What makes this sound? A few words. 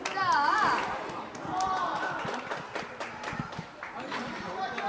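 voices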